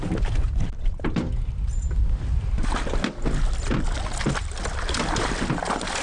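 Coho salmon thrashing and splashing in a landing net at the water's surface: repeated sharp splashes that thicken into continuous splashing in the second half.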